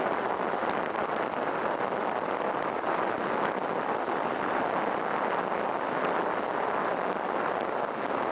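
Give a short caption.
Steady rush of wind over the microphone of a camera mounted on a bicycle's stem during a fast downhill ride.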